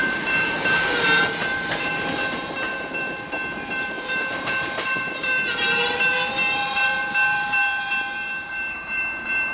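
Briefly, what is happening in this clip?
Grade-crossing warning bells ringing steadily while bilevel passenger cars roll past with rail clatter. After a cut, the bells keep ringing at another crossing, and an approaching diesel locomotive sounds its horn.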